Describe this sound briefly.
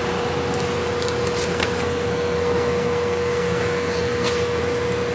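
Steady electrical hum of kitchen machinery, like a fan or refrigeration unit, with a faint steady whine.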